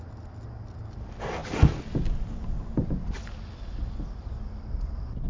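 Handling noise in a kayak: a sharp thump about one and a half seconds in, with a brief rustle before it and a few lighter knocks after, over a steady low rumble.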